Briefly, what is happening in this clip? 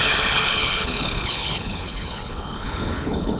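Brushless motor and drivetrain of a ZD Racing 08425 1/8 RC buggy whining at full throttle on a 3S battery.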